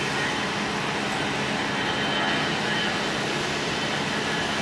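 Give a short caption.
Jet airliner engines running at taxi power.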